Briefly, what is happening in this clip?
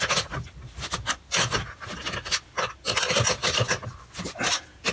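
Ratchet socket wrench clicking in quick runs, with short pauses, as it turns the wheel nuts on a steel wheel.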